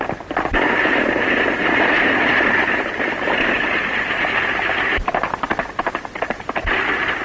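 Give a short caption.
Galloping horses and a buckboard rattling at speed over a dirt road, through the heavy hiss and crackle of an old optical film soundtrack.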